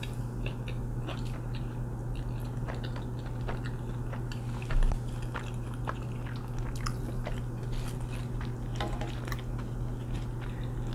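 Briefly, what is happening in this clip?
Close-miked biting and chewing of a spicy fried chicken sandwich.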